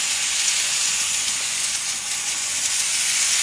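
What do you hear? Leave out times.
KATO N-gauge JR 211 series electric train model running around curved track, its wheels and motor making a steady, hissing whirr.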